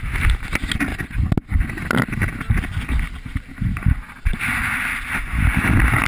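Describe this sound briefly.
Handling noise on a GoPro camera in its housing: irregular knocks, clicks and scraping rubs as it is moved about and fitted.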